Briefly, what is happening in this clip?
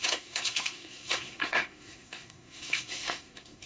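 Paper pages rustling and crinkling in scattered bursts as a journal signature is handled and sewn into its cover with needle and thread.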